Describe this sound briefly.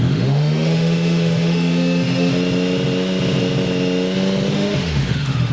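Triumph Speed Triple's 1050 cc three-cylinder engine running through a Lextek GP1 aftermarket silencer, starting with a loud burst. It idles steadily.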